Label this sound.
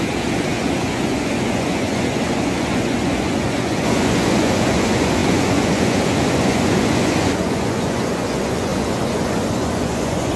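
river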